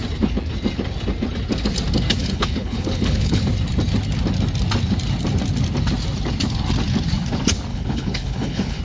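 Small antique stationary gas engine running a belt-driven corn sheller: a steady low rumble with sharp pops or knocks at irregular intervals.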